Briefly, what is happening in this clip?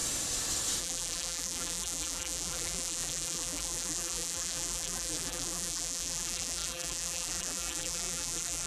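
CNC plasma torch cutting 22-gauge sheet steel.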